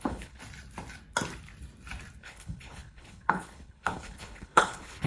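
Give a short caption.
Metal spoon clinking and scraping against a stainless steel bowl while minced pork and shrimp wonton filling is stirred.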